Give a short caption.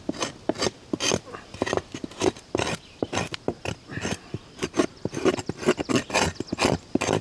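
Knife blade scraping and cutting bark off a tree trunk in quick, irregular strokes, exposing fresh wood underneath.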